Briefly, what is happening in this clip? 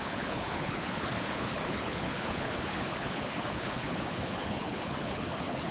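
Ocean surf breaking on a sandy beach: a steady, even rush of waves.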